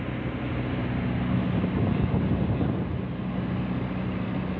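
A river boat's engine running steadily under way, a constant drone over the rush of water and wind.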